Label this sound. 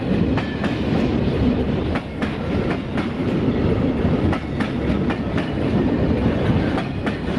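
freight train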